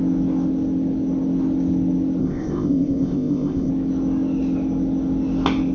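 Steady low electrical hum, with faint scratches of a felt-tip marker drawing on paper and one sharp click a little before the end.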